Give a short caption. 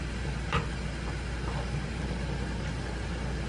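Steady low kitchen hum from a pot simmering on a gas stove, broken by a dozen or so short taps and clinks of a wooden spoon against the pot as soybean paste, minced garlic and cabbage are added.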